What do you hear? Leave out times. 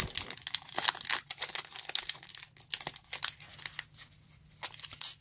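A foil Pokémon booster pack wrapper being torn open and crinkled by hand, in many short, irregular rustles and tears.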